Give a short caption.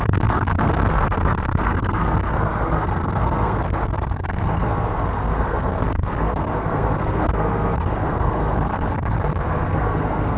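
Steady engine and road rumble heard from inside a car's cabin while it cruises on a highway.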